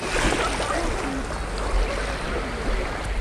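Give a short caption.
Small, gentle waves of the Azov Sea lapping and washing in near-calm water, a soft steady wash under a constant low rumble.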